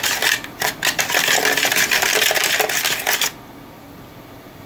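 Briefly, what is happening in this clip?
Small plastic spoon stirring and scraping fast against the bottom and sides of a plastic cup, mixing powder into water, in scratchy stretches with short pauses.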